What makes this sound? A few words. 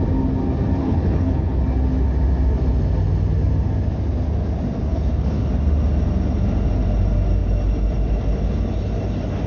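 freight train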